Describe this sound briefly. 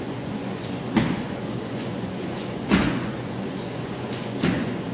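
Feet landing on a wooden floor in repeated jumps with a medicine ball held at the chest.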